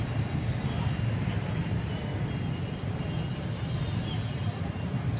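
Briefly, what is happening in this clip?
A steady low rumble throughout, with a fainter hiss of battered durian fritters deep-frying in a wok of hot oil.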